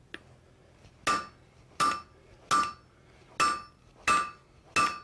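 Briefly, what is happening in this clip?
Hand hammer striking red-hot steel on an anvil while forging a hardie: a couple of light taps.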